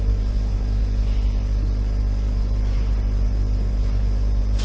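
Steady low electrical hum with a faint hiss, the recording's background noise, with one brief faint tick near the end.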